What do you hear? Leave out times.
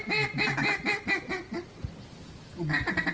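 Duck calls blown by hunters.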